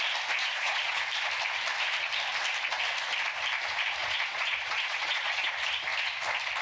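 Audience applauding: many hands clapping in a dense, steady patter that keeps an even level throughout.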